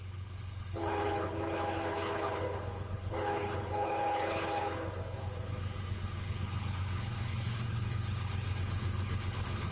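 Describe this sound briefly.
Approaching CSX diesel freight locomotive sounding its multi-note air horn in long blasts.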